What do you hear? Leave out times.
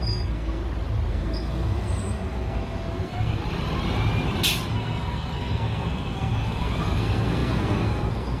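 City street traffic: a steady low rumble of passing vehicles.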